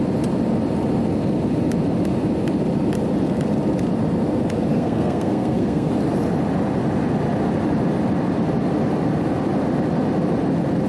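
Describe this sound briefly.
Steady, loud cabin noise of an Airbus A320 jet airliner in flight: the rush of the engines and airflow heard from a window seat over the wing.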